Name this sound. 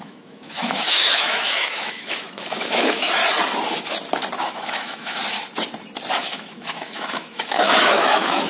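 canvas tearing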